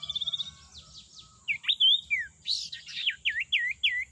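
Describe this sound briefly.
Common iora (sirtu/cipoh) calling.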